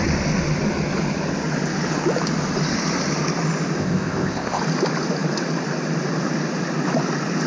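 Steady rushing of water flowing over a small weir on a stream, with a few faint light ticks.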